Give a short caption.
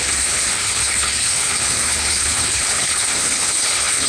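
Beef curry sizzling and bubbling in a pan as a steady hiss, with a wooden spatula stirring it and a few sharp clicks against the pan.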